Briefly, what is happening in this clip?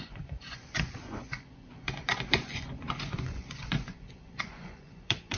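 Small hand screwdriver turning and tightening screws that hold a circuit board in a plastic case: faint, irregular small clicks and ticks.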